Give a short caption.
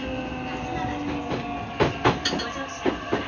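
Nishitetsu 9000 series electric train heard from inside the car: the Toshiba hybrid-SiC VVVF inverter and enclosed induction traction motors whine in several tones that fall steadily in pitch as the train slows, over a steady running rumble.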